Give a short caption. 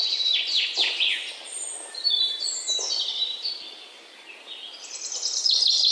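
Birdsong.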